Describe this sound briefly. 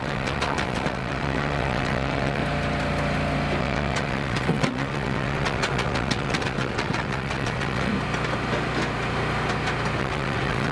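Gas-engine hydraulic log splitter running steadily while rounds are forced through the wedge, the wood cracking and splintering as it splits.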